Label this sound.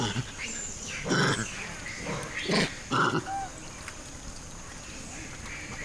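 monkey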